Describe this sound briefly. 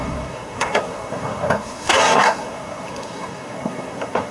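Hand tools at work on the car.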